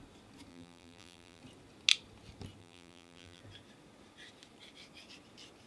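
A knife blade slitting open a short length of black polyethylene dripper line: faint scraping and small ticks of the blade in the plastic, with one sharp click about one and a half seconds in and a run of small clicks near the end.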